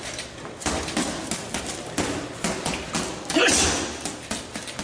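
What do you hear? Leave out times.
Boxing gloves punching a leather heavy bag in quick combinations.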